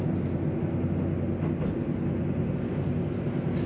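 Cabin sound of a JR Central KiHa 85 series diesel railcar under way: a steady rumble of the diesel engines and running gear, with a constant low hum.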